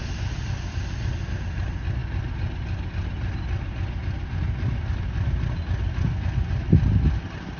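Class 50 diesel-electric locomotive's English Electric 16-cylinder diesel engine running with a steady low rumble as the locomotive approaches slowly, with a short louder burst about six and a half seconds in.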